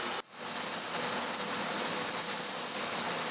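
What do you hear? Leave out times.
Motor of a shoemaker's abrasive-wheel finishing machine running with a steady hum.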